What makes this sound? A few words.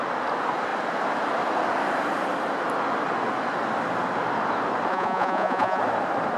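river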